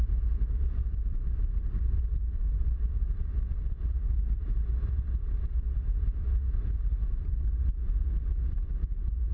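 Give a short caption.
A 4WD driving along an unsealed dirt and gravel road, picked up by a vehicle-mounted GoPro: a steady, heavy low rumble of tyres on the corrugated surface, with wind and many small clicks and rattles.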